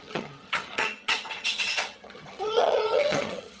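Plastic takeout containers and dishes being handled and set down on a glass tabletop: a string of sharp clicks and knocks.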